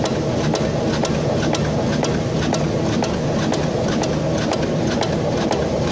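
Heavy metalworking machine running steadily with a low rumble and a regular ticking, about three ticks a second.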